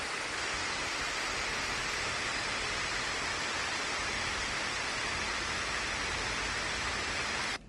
Sound effects > Objects / House appliances
WATRSpray-Samsung Galaxy Smartphone, MCU Water Hose, Mist Mode Nicholas Judy TDC
A water hose spraying in mist mode.